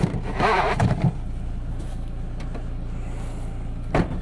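Audi A4's 1.6-litre petrol engine idling with a steady low hum. Over it come a few handling clicks, a short rustle about a second in, and one sharp click near the end.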